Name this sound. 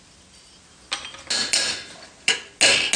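hammer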